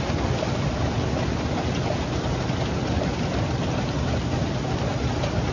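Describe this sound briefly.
Case 2388 combine harvester running steadily, the engine drone under a dense rushing hiss.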